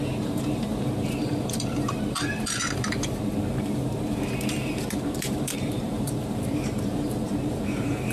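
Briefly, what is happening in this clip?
Eating by hand at a table laden with dishes.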